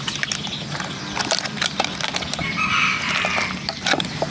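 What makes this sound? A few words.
rooster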